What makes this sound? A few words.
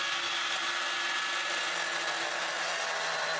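angle grinder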